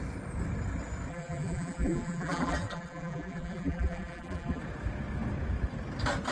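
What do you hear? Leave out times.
JCB telehandler's diesel engine running steadily as its boom places a big square straw bale on top of a stack.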